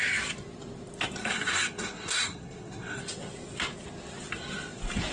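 A knife cutting a slice from a baked meatloaf: a soft scraping through the loaf, then a few sharp clinks of metal utensils against the dish, the sharpest about three and a half seconds in.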